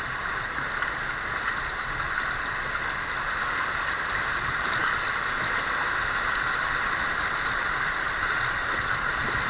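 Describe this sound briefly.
River water rushing steadily over rapids around a small inflatable paddle boat, with a few brief sharp splashes or knocks scattered through.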